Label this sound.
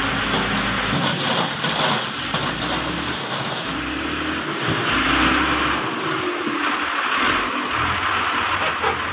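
dump truck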